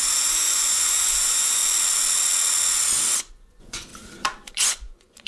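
Two cordless impact drivers, a Craftsman CMCF820 and a Skil ID573901, drilling side by side into a wooden beam with drill bits, their motors running in a steady high whine. The whine cuts off about three and a half seconds in, and several short, sharp sounds follow.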